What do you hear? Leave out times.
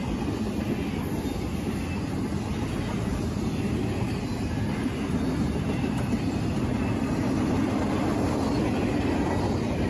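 Intermodal freight cars of a Norfolk Southern train, carrying highway trailers and double-stack containers, rolling past at speed. Their steel wheels make a steady, continuous noise on the rails.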